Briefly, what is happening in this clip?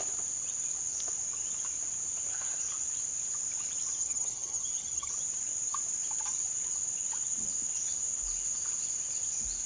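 Steady high-pitched chorus of insects, with a few brief knocks and scrapes scattered through it.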